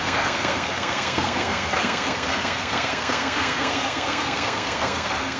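Industrial shredder chewing up a plastic pallet: a loud, continuous crunching and clattering of plastic being torn apart by the cutter shafts over the machine's running drive.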